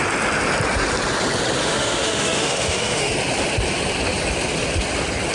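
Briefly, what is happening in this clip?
Steady rushing of running water, with a few soft low thumps.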